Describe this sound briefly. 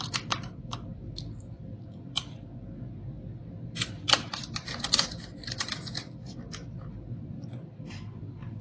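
Irregular clicks and knocks of the plastic and metal parts of a Lenovo ThinkPad T440 laptop being handled during reassembly, including a screwdriver on the heatsink screws and a RAM module being pressed into its slot.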